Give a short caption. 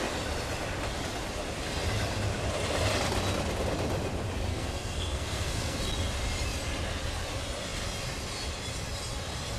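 Intermodal freight train rolling past, its cars' steel wheels clacking and rumbling over the rails. The sound is steady.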